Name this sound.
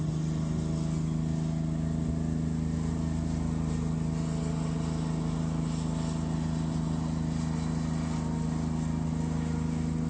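tank engine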